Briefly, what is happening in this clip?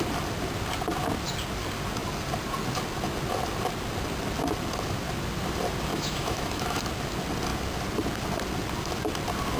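Irregular sharp clicks and taps, a few much louder than the rest, of hermit crab shells and legs knocking against each other and scrabbling on gravel as two crabs grapple in a shell fight.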